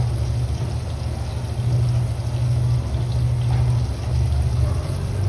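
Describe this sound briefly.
Battered squid rings (calamares) deep-frying in a saucepan of hot oil: steady sizzling and crackling, with a steady low rumble underneath.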